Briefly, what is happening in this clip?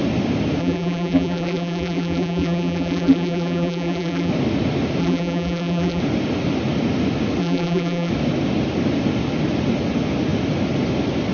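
Steady rushing of river water pouring over a low weir and through the shallows.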